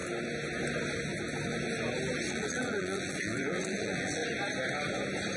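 Steady background noise with indistinct voices speaking in the middle of it.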